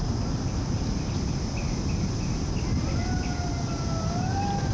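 Steady low rumble of wind and storm air with crickets chirping faintly. About three seconds in, a distant held tone begins, like a far-off horn or engine, and rises slightly near the end.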